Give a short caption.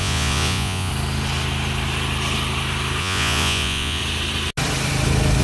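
Steady hum of a pressure washer's engine running, with the hiss of a low-pressure water spray rinsing siding.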